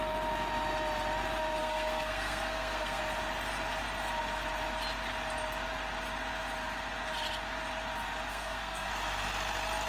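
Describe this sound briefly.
Massey Ferguson 385 tractor's four-cylinder diesel engine running steadily under load while pulling a tine cultivator through soil, with a steady whine over the engine note.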